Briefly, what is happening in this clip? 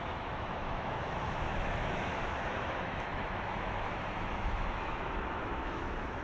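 Jet engine noise from a Boeing 747-8F's four GEnx-2B turbofans: a steady, broad rush with faint whining tones, holding an even level throughout.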